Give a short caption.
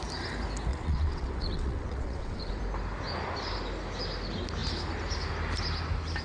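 Small birds chirping and twittering over and over, with a low outdoor rumble underneath that swells now and then.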